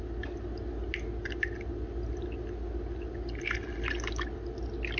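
Water poured from a plastic measuring cup into a crock pot along the side of the chicken: a faint trickle with a few small drips and splashes.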